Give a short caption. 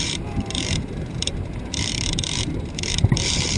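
Large conventional trolling reel being cranked against a hooked fish, its gears whirring in short repeated runs with the turns of the handle.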